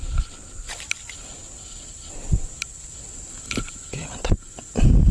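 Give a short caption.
Steady high-pitched insect drone.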